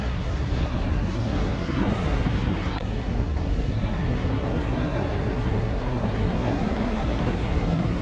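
Wind buffeting the microphone over the wash of ocean surf breaking on the beach, a loud steady rumble that cuts off suddenly near the end.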